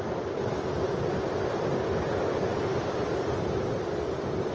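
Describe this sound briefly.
Large storm-driven Atlantic surf breaking on the beach: a continuous wash of waves that swells and eases without a break, with wind on the microphone.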